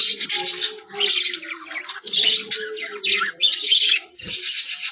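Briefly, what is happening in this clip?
A flock of budgerigars chirping and chattering in quick, dense bursts, with short pauses between.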